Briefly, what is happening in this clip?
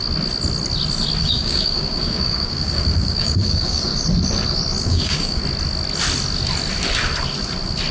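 A steady, high-pitched insect trill.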